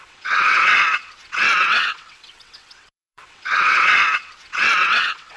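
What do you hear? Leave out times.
Flamingos calling.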